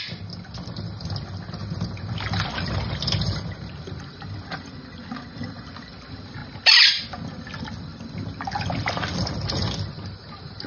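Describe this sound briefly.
A Quaker parrot bathing in a shallow plate under a thin stream from a kitchen faucet: steady trickle of running water.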